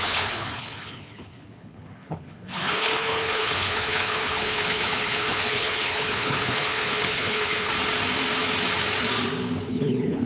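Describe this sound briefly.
Handheld corded electric drill boring through a sheet of glass.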